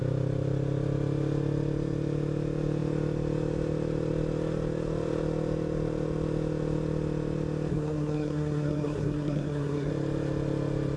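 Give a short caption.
Sport motorcycle engine running at steady cruising revs while riding.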